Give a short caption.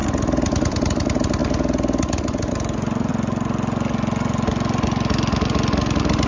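Engine of an old Wheel Horse lawn tractor running steadily while the tractor is driven.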